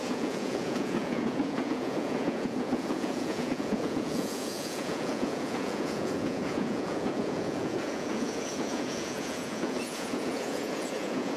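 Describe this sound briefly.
Freight train cars rolling past at close range: a steady loud rumble and clatter of wheels on the rails, with a few brief high squeals from the wheels on the curve.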